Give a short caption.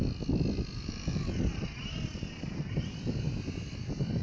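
Strong gale buffeting the microphone in a steady, gusty rumble, with the faint wavering whine of a radio-controlled model plane's propeller and motor overhead.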